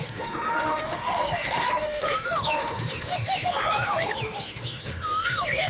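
Several birds calling: repeated short rising-and-falling whistles, chirps and high ticks, overlapping throughout.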